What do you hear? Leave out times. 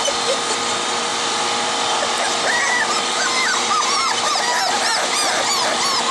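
Litter of soft-coated wheaten terrier puppies whimpering and yipping, with many short, high, rising-and-falling whines overlapping one another.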